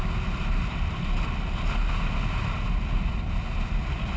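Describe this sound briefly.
Vehicle driving at speed on beach sand: steady wind rush and buffeting over engine and tyre noise, with no sudden events.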